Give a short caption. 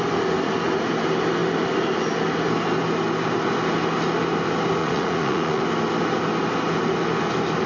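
A heavy vehicle's engine runs steadily over street traffic noise.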